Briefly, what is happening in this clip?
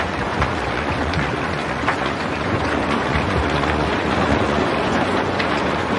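Steady rain against window glass: a dense even hiss with scattered sharper drop ticks and a low rumble underneath.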